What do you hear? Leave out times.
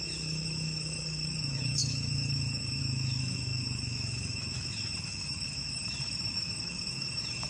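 Insects droning steadily at a high, unbroken pitch.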